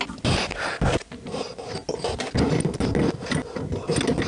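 Irregular scraping, rubbing and clicking as plastic threaded fittings of toilet water supply lines and a T-adapter are handled and screwed together by hand.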